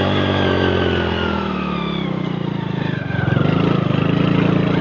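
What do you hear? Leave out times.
1993 Honda Astrea Grand's small four-stroke single-cylinder engine running under way, heard from the rider's seat.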